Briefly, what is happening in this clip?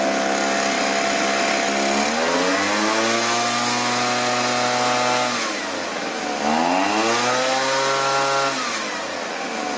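Two-stroke engine of a Homelite-made Green Machine backpack leaf blower idling steadily.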